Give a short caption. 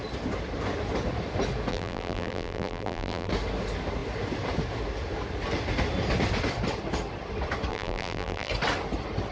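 Passenger train running at speed, heard from the open door of a coach: a steady low rumble with the wheels clacking irregularly over rail joints and points.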